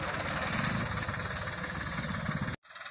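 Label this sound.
tractor engine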